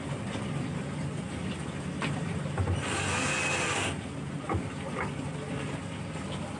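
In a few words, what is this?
cordless drill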